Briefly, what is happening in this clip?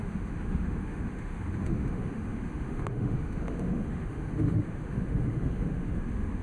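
Steady rain during a thunderstorm.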